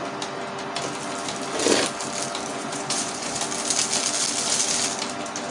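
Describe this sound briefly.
Canon G1010 inkjet printer running a head-cleaning cycle.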